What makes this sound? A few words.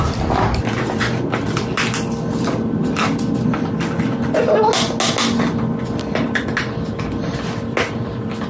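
cardboard box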